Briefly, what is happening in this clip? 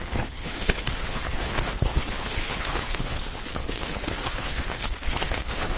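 ASMR ear-massage triggers: fast scratching and rubbing right on the microphone, a dense crackly rustle with many small knocks and clicks.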